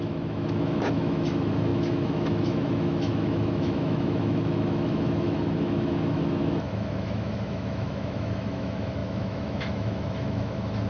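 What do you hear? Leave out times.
Diesel engine of a Terex mobile crane running steadily while it holds the tower crane's counterweight jib on its hook.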